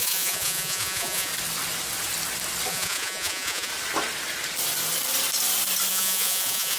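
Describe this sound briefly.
Meat sizzling on a small stainless steel charcoal grill: a steady hiss.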